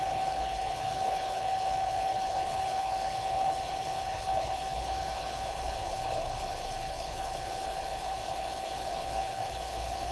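Hair dryer blowing steadily on high, a constant rush of air with a steady whine, heating a phone's back glass to loosen its adhesive.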